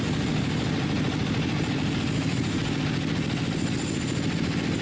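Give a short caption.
42-inch sawmill bandsaw running steadily as its blade rips lengthwise through a teak log.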